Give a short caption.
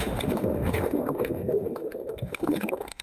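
Air bubbles and water churning around an underwater camera, loud and turbulent.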